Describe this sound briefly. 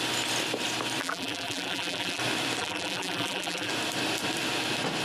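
Blacksmith forge blowing hard.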